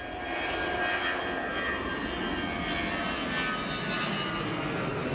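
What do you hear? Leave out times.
Twin-engine Airbus A320-family airliner taking off and climbing overhead.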